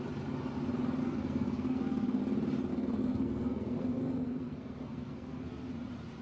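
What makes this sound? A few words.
motor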